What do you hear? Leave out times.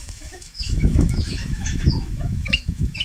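Small cage finches chirping in short high calls scattered through, over a loud low rumbling noise that swells and fades.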